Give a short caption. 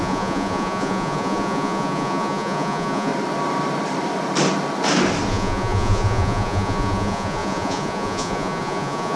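A kitchen cupboard door being handled.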